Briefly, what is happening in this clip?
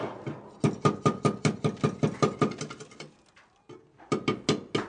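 Slate being trimmed to shape by hand with a slater's hammer over an iron slater's stake: scattered scraping and chipping taps.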